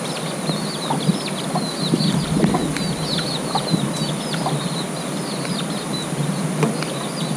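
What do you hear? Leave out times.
Rural outdoor ambience under a storm sky: constant high chirping over a steady high-pitched hum.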